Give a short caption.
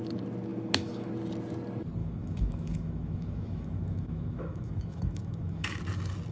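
Light handling sounds of a paper drink carton on a desk: small rustles and a few sharp clicks.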